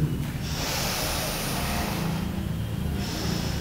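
A person breathing through the nose: a long breath about half a second in, then a shorter one a little after three seconds.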